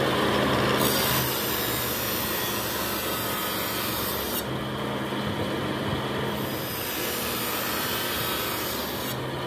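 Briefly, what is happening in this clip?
A bench machine's rotary disc runs with a steady motor hum while curved truck brake-lining blocks are fed against it, giving loud rasping grinding in three stretches.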